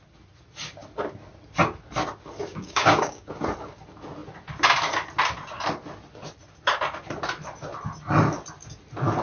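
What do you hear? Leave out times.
Two dogs digging with their paws in an iDig dig toy: irregular scratching and rustling of the fabric flaps, with clicks against the plastic bowl.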